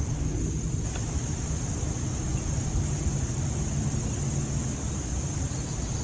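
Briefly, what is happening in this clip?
Steady high-pitched trilling of crickets in a late-summer insect chorus.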